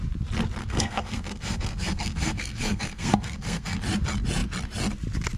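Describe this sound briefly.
A farrier's hoof rasp is drawn back and forth across the underside of a horse's hoof, dressing it level during a trim.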